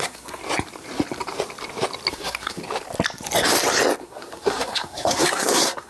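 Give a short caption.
Close-miked biting and chewing of crunchy watermelon flesh: a dense run of crunches.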